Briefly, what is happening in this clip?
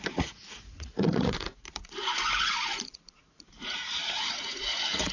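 Irregular scraping, rustling and knocking of a spinning rod and reel being worked in a plastic fishing kayak while a hooked fish is played and brought alongside.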